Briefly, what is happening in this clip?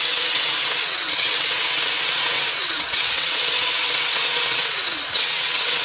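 Angle grinder with a thin cutoff disc, mounted on a homemade sliding rig, cutting into a steel plate: a steady grinding noise with a high motor whine.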